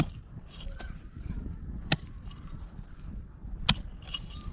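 Three sharp chopping blows, evenly spaced nearly two seconds apart, over a low background rumble.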